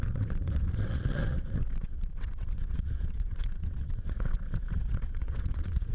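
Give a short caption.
Wind buffeting an action camera's microphone during a fast descent of a ski run, a steady loud low rumble, with a fluctuating hiss and crackle of edges sliding over packed snow.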